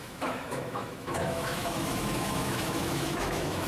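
Otis Gen2 elevator car and landing doors sliding open on arrival: a few light clicks about half a second in, then a steady rushing noise from about one and a half seconds in.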